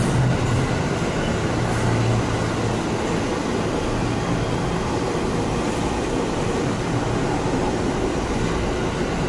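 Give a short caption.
JR East commuter electric train pulling out of a station.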